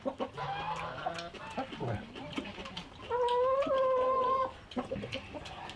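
Chickens calling, with one loud drawn-out call lasting over a second about three seconds in.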